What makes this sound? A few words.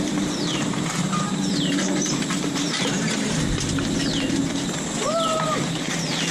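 bird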